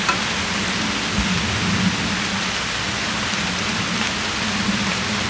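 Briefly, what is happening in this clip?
Steady rain falling on wet asphalt and grass, an even hiss with a low steady rumble underneath.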